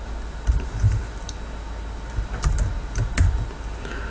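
Typing on a computer keyboard: a handful of separate, irregular key clicks.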